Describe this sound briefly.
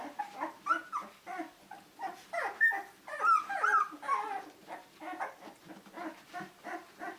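A litter of two-week-old Labrador puppies whimpering and squealing.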